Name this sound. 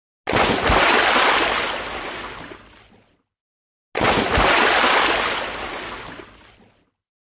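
water splash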